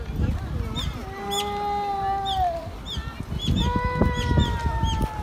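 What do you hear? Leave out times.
Outdoor birdsong: small birds chirping over and over.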